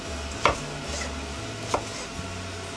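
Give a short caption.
Kitchen utensils knocking against cookware: about nine sharp clacks at irregular intervals during cooking.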